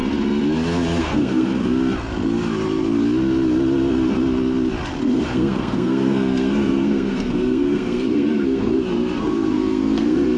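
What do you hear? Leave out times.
Dirt bike engine running as it is ridden, its pitch rising and falling continually with the throttle.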